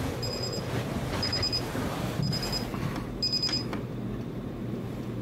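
iHome clock radio's alarm beeping, a short high beep about once a second, which stops about three and a half seconds in as a hand presses the top of the clock. Soft bumps and bedding rustle sound under the beeps.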